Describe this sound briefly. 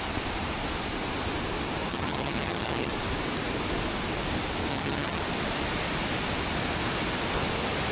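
Mountain stream rushing over boulders and small cascades: a steady, even roar of water with no break.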